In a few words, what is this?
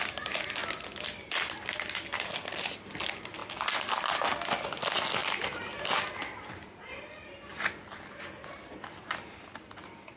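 booster pack wrapper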